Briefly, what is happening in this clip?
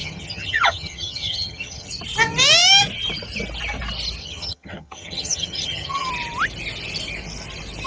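Rose-ringed parakeets calling while feeding.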